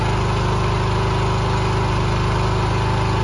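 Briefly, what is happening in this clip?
Small petrol engine of a hydraulic log splitter running steadily at constant speed.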